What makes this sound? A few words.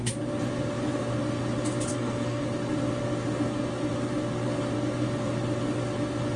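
clothes dryer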